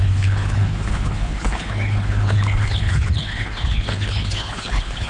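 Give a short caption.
Footsteps on a dirt woodland trail, as short uneven scuffs and crunches, over a steady low rumble on the microphone.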